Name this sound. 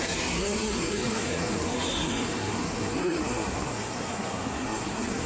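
traffic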